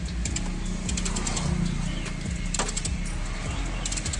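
Bursts of rapid metallic clicking and one sharp crack about three seconds in, over a steady low hum: a heavy chain hooked to a bent front frame side member of a Maruti Suzuki Wagon R is being pulled tight to straighten the frame, which was pushed in when the car ran up onto a heap of earth.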